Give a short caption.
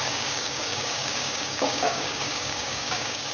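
Marinated fish pieces sizzling as they fry in masala in a non-stick pan, a steady sizzle. A few short clicks of a steel spoon against the pan and plate come through it as the pieces are lifted out.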